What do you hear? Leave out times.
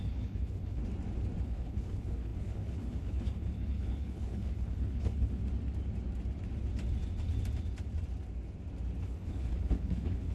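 Intercity bus running at road speed, heard from inside the cabin: a steady low drone of engine and road noise.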